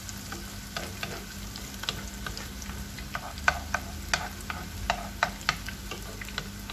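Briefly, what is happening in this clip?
Tortang giniling patties (minced beef, vegetables, egg and flour batter) frying in oil in a nonstick pan.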